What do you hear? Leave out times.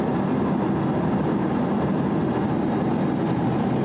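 Steady cabin drone of an airliner in flight: a low, even rushing noise that holds at one level without change.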